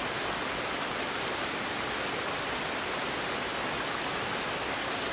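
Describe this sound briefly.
Fast, high river rushing through whitewater rapids and over a low fall: a steady, unbroken rush of water.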